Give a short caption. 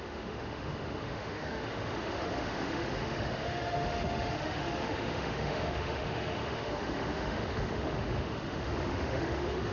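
JR East E233 series electric commuter train running along the platform.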